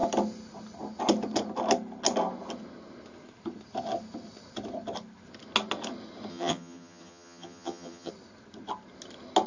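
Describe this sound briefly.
Irregular metal clicks and knocks of an adjustable wrench working a nut on a steel lathe tool post stud, the wrench refitted on the nut and swung in short turns.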